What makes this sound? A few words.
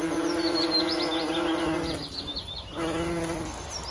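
insect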